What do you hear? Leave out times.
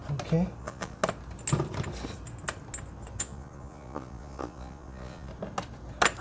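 Screws being backed out of a plastic chain cover with a screwdriver: irregular small clicks and taps of metal on plastic.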